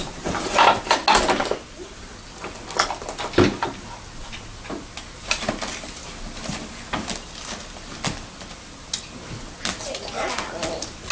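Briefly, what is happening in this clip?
A cat's claws scratching and catching in a fabric curtain as it climbs, with the curtain rustling and shaking on its rod.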